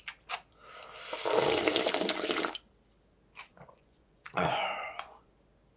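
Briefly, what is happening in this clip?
Close-up eating sounds: steady chewing and crunching, broken several times by slurps of cold naengmyeon broth drunk straight from the bowl.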